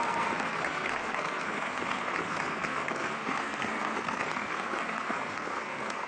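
Crowd applauding: dense, steady clapping that begins to fade out near the end.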